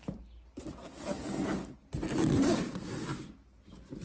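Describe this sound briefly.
Nike Air Huarache sneakers being handled close to the microphone: rustling of the shoe fabric and rubber, with several short dull knocks as the shoes are turned over and set down.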